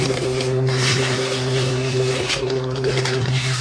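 Painter's tape being peeled off a wooden panel: faint rustling with a couple of short rips, over a steady low hum.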